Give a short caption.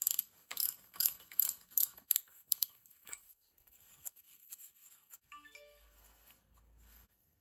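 A ratchet and socket working the steering-stem nut on a motorcycle's fork yoke: two runs of sharp, ringing metal clicks.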